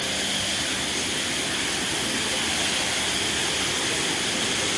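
Steady rush of a waterfall cascading over rocks into a shallow stream.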